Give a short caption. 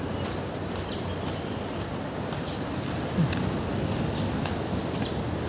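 Insects calling in a steady, unbroken high-pitched drone.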